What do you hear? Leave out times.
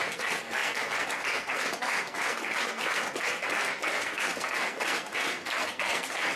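Theatre audience applauding a curtain call.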